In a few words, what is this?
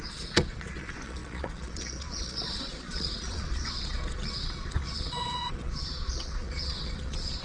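kitten eating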